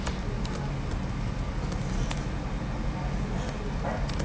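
A few scattered computer keyboard clicks, sparse and irregular, over a steady low background hum.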